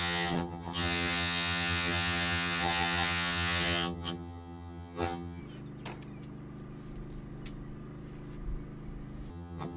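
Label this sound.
drill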